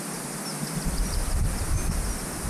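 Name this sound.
wind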